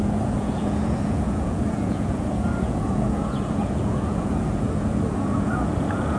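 Steady outdoor rumble with a constant low hum, and a few faint bird chirps now and then.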